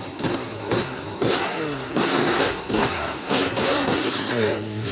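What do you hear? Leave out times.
Yamaha YZ250 single-cylinder two-stroke dirt bike engine revved in a quick series of sharp throttle blips, each rising and falling in pitch.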